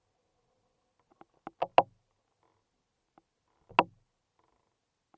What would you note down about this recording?
Two firs are suffering with the wind. Crackling is recorded inside the tree, in a hole.